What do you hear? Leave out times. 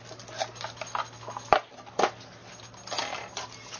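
Utility knife blade scraping and cutting along the edge of an MDF board, trimming it flush with a speaker cabinet: irregular clicks and short scrapes throughout.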